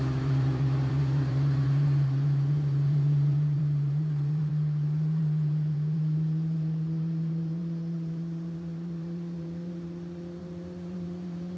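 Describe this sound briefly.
A steady low hum.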